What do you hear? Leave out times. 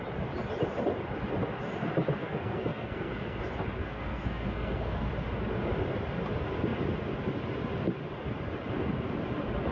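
Passenger train running at speed, heard from inside the carriage: a steady rolling rumble from the wheels on the rails, with occasional sharp knocks.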